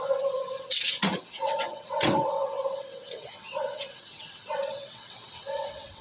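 An animal calling over and over in short notes held at one pitch, about one a second, with two sharp clicks in the first few seconds.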